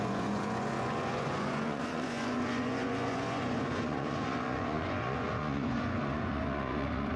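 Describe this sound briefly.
Two drag cars' engines revving on the starting line.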